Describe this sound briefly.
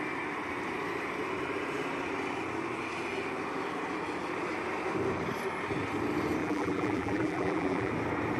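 Heavy diesel engines of a Caterpillar 988F wheel loader and a Cat 775E haul truck running steadily at close range, the loader working as it backs away from the truck.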